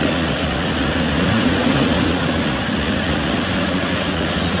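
Toyota Prado 4WD's engine running in a steady low drone while the vehicle is under a winch recovery on a steep, rutted climb.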